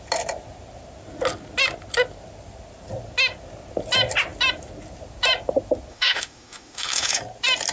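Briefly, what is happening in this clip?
Zebra finches calling.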